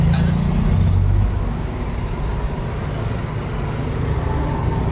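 Street traffic noise: passing vehicles with a steady low rumble, heavier in the first second and a half, and one sharp click near the start.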